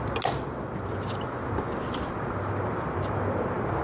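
A single sharp click about half a second in: an aluminium soda can's pull tab snapped open. After it there is only faint background noise.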